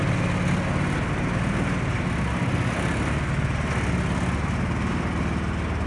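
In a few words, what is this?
small engine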